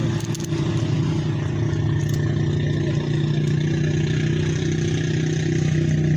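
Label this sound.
engine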